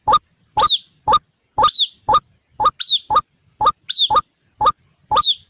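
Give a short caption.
White-breasted waterhens calling.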